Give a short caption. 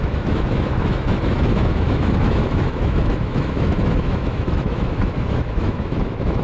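BMW R1200RT motorcycle ridden at speed: a steady rush of wind and road noise, strongest in the low range.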